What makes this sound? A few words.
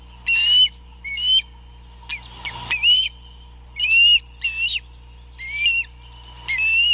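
osprey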